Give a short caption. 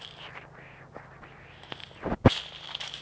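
Footsteps through grass, dry dead leaves and twigs.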